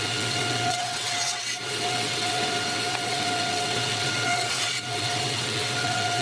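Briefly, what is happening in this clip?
Table saw running with its blade set low, cutting shallow grooves into pieces of ipe hardwood pushed across it with a push block.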